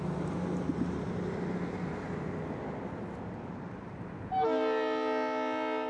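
A diesel locomotive rumbles as it approaches. About four and a half seconds in its air horn sounds one long blast of several notes at once, lasting about two seconds, then fades out.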